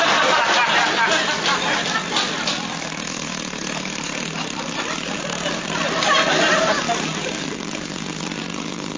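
A long blown raspberry, the tongue between the lips, under studio audience laughter that is loudest at the start and swells again about five and a half seconds in.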